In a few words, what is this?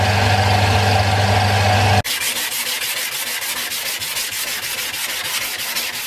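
sanding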